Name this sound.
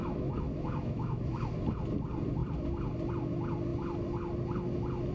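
fire truck siren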